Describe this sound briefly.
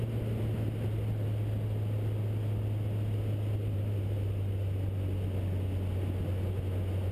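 Formula Basic single-seater race car's engine running hard on a lap, heard from the car itself.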